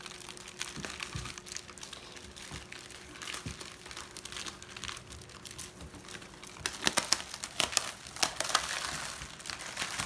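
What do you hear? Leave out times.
Plastic cling wrap and a thin plastic bag crinkling and rustling as they are folded and pressed around a large tray.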